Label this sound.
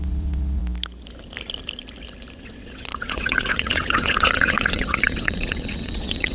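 pouring water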